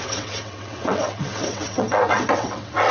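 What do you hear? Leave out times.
Quilted fabric carry case being handled and turned, a few short soft rustles and brushes of cloth, over a faint steady hum.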